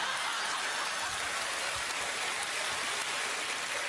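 Studio audience laughing and applauding, a steady even wash of sound.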